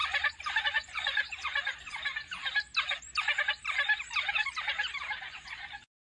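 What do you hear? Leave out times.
African wild dogs (painted wolves) giving rapid high-pitched squeaking, twittering calls, many overlapping in quick succession.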